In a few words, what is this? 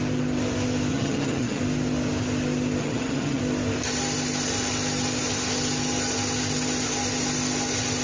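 coffee roaster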